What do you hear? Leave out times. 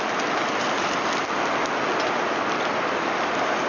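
Marinated black pork sizzling on a wire grill over an open fire: a steady hiss with light crackling.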